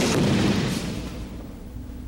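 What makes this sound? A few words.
body fall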